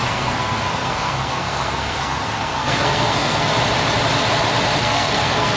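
Fire truck engine running steadily, a low rumble with a steady hum; the sound brightens abruptly about three seconds in.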